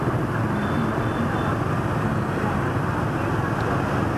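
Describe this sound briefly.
Dense scooter and motorbike traffic at rush hour: a steady din of many small engines.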